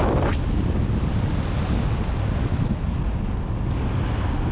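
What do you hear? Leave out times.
Wind rushing over the microphone of a moving motorcycle as a steady loud rumble.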